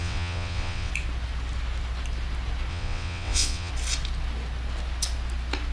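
Close-up eating sounds from hand-eating: a few sharp, wet clicks and smacks of fingers and mouth on rice and fried fish, the loudest about three and a half seconds in, over a steady low hum.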